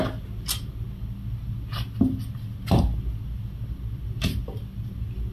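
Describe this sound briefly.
Irregular soft knocks and taps as a tabby cat bats and paws at a dead mouse on a concrete floor. There are several.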